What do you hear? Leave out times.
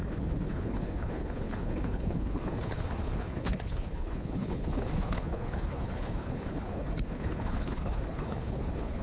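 Wind buffeting the microphone of a bike-mounted camera, with tyres crunching over loose stones and the bike rattling on a rough, rocky trail descent. Frequent sharp clicks and knocks from the stones and bike parts sit over the steady rush.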